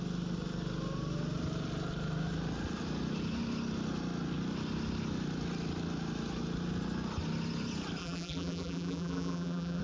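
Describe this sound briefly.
Go-kart engine running hard on track, its revs rising and falling again and again as the kart accelerates and slows through the turns, over a steady low drone.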